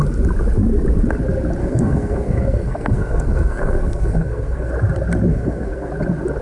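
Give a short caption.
Muffled rushing and sloshing of water picked up by a camera held underwater, with faint scattered clicks over it.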